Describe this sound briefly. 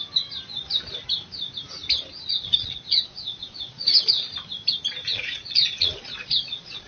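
A small flock of Hume's white-eyes (Zosterops auriventer) calling continuously: rapid, high, thin chirps tumbling over one another, with a few faint taps among them.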